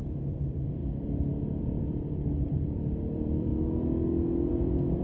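Ferrari 360 Modena's 3.6-litre V8 heard from inside the cabin, pulling under acceleration with its pitch climbing steadily and getting louder through the second half.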